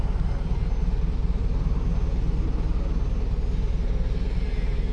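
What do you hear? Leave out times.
Diesel truck engine idling with a steady low drone.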